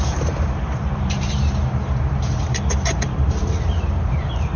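Pet lop-eared rabbit sneezing: short, sharp little bursts at irregular intervals, with a quick run of three or four about halfway through, over a steady low rumble.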